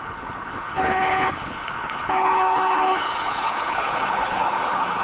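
Car horn of a 1971 Cadillac Eldorado honked twice, a short honk about a second in and a longer one a second later. Then the car drives past close by, its 500 cubic inch V8 and tyres running steadily.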